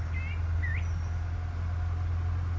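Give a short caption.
Pale-breasted thrush singing.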